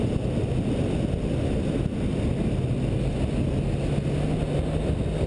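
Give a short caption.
Car driving fast on a race track.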